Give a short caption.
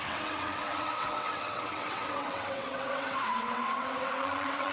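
BMW saloon car spinning in tight circles.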